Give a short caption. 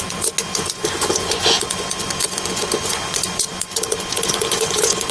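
Screwdriver backing small screws out of a microwave's control-panel circuit board in its plastic housing: a run of light clicks and scratches.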